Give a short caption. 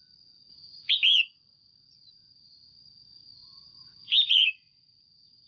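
Female red-whiskered bulbul calling.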